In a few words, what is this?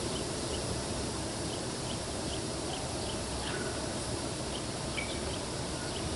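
birds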